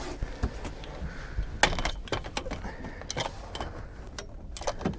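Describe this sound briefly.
Knocks, clicks and rattles of a landing net and fishing gear being handled on a small boat's deck.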